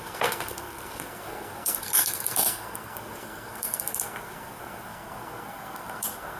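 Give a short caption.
Footsteps on a floor strewn with broken plaster and tile.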